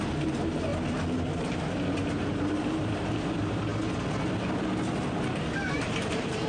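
Diesel engine of an Ikarus 260.50 city bus running as the bus drives along, heard from inside the cabin: a steady drone whose pitch shifts slightly.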